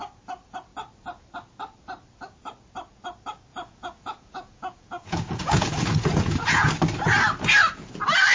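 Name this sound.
chicken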